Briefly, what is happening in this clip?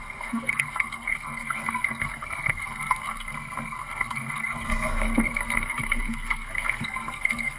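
Water rushing and gurgling along the hull of a Solo sailing dinghy under way, a steady wash with a few louder splashes.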